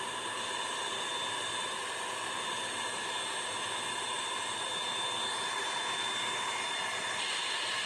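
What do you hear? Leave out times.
Electric stand mixer running steadily, its twin beaters whirring through cake batter with a constant motor whine.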